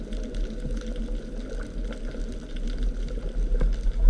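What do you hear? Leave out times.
Underwater sound through a camera housing held just below the surface: a low rumble of moving water with sloshing and gurgling.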